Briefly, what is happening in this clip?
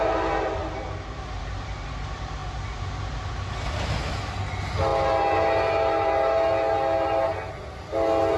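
CSX freight train's diesel locomotive approaching and sounding its air horn in the long, long, short, long grade-crossing signal.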